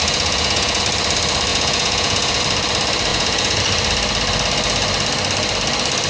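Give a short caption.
Small pump on a fuel-filter test rig running steadily, drawing coffee-stained water through the filter.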